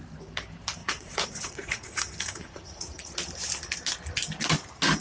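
Plastic MRE ration pouch crinkling and crackling as it is handled, a run of irregular sharp clicks with one louder crackle about four and a half seconds in.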